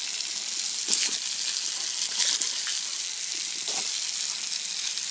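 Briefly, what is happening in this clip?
Garden hose spraying water onto wet concrete.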